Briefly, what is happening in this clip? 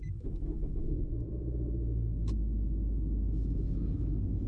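Clicks and knocks in a Nissan car's cabin.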